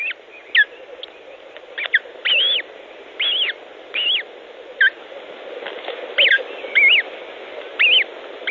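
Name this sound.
osprey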